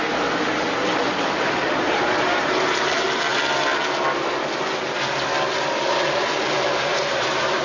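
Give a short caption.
NASCAR Cup Series stock cars' V8 engines running at racing speed past the grandstand. The engine notes rise and fall as cars go by, and the loud sound continues throughout.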